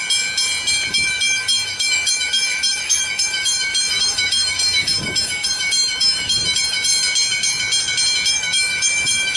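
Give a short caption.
Two Westinghouse Hybrid level-crossing bells ringing continuously with rapid, even strikes, as programmed to sound until the boom gates rise.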